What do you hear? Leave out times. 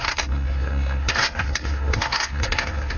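Steady low rumble of a car's engine and tyres heard inside the cabin while driving, with frequent irregular light clicks and rattles on top.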